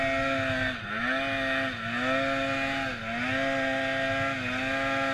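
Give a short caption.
Polaris Pro-RMK snowmobile's two-stroke engine revving up and down as the throttle is worked.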